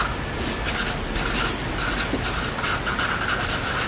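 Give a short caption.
Felt-tip marker rubbing back and forth on paper while coloring in.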